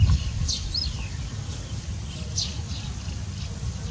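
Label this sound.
chirps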